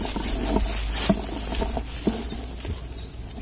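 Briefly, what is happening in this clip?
Mesh keep net full of fish being handled on grassy ground.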